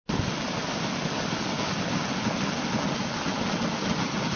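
Corn thresher running and shelling cobs, a steady, dense noise that starts abruptly and cuts off sharply.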